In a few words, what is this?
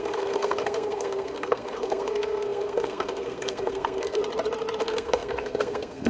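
bread machine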